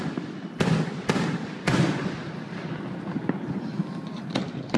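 Aerial firework shells bursting overhead: about seven sharp booms at irregular intervals, each trailing off in an echo.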